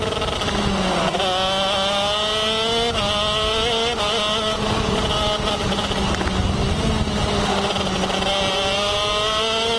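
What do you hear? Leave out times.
KZ2 shifter kart's 125cc two-stroke engine heard onboard under racing load, its pitch climbing as it revs and dropping sharply several times at gear changes and lifts.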